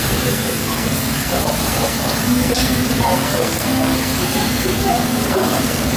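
Seafood and meat sizzling on a hot tabletop griddle, a steady rain-like hiss with a low hum underneath. A sharp light click, like chopsticks on a dish, about two and a half seconds in.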